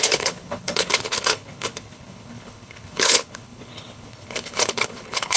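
A 3x3 Rubik's cube being turned fast during a speedsolve, its plastic layers clacking in quick runs of clicks with short pauses between, as the first two layers are worked.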